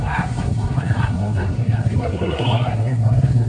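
Several people talking in the background, with a steady low rumble underneath.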